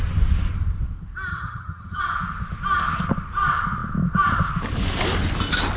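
A crow cawing five times in a steady series, harsh calls about two-thirds of a second apart, over a low rumble with scattered small knocks.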